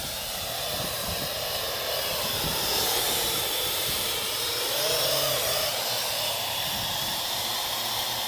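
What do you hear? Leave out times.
Parrot AR.Drone quadcopter's four electric motors and propellers buzzing in flight, the pitch wavering as it manoeuvres.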